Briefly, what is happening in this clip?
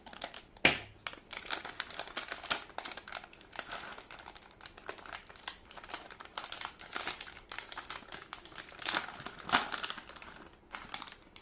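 Foil and plastic candy wrappers crinkling as gloved hands handle and tear open the packets. The rustling is dense with a few sharp snaps.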